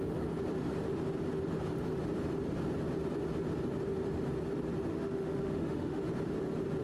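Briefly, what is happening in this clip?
Dash 8 Q400's Pratt & Whitney PW150A turboprops and six-bladed propellers running at taxi power, heard inside the cabin: a loud, steady drone with an even hum.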